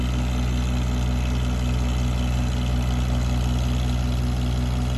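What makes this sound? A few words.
tractor engine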